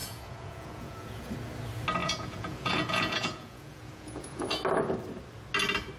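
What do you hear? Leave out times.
Steel carriage bolts clinking against a steel fifth-wheel base rail as they are pushed down through its holes. The result is a string of separate sharp metallic clinks, about seven spread over the stretch, each with a short ring.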